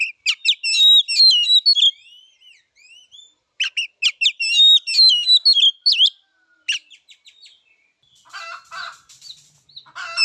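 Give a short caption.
Oriental magpie-robin singing.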